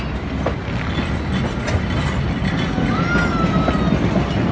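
Heritage steam train's passenger carriages rolling past close by: a steady rumble of wheels on rail with scattered clicks and knocks. Two brief high whistling tones, one right at the start and one a little before the end.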